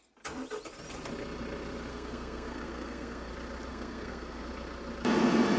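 TYM T574 tractor's diesel engine starting about half a second in and settling into a steady idle. A little past halfway the engine sound jumps suddenly louder as the tractor drives.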